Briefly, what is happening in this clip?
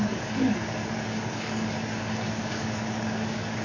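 Onion and tomato frying in a pan with a steady sizzle, over the steady hum of a kitchen range hood fan. A few sharp clicks of a utensil come through.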